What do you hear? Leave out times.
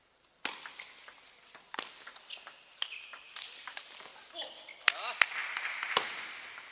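Table tennis hall ambience between points: a low murmur of voices with scattered sharp clicks of a celluloid ball.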